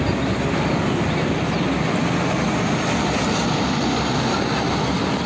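Heavy fuel tanker truck driving by on the road: a steady rush of engine and road noise.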